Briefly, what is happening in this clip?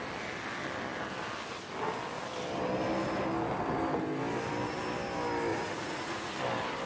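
Drag cars' engines revving hard and wavering in pitch through burnouts, rear tyres spinning on the track.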